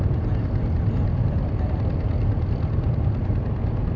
馬公港, Penghu County - In the dock
In the dock
Zoom H2n MS+XY
Magong City, Penghu County, Taiwan, 22 October 2014